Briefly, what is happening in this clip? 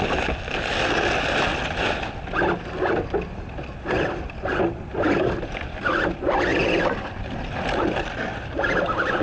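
Electric RC crawler truck's motor whining steadily as it drives over leafy ground.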